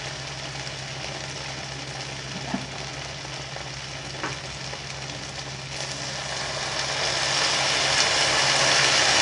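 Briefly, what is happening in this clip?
Eggplant and peppers sizzling in a frying pan over a gas flame.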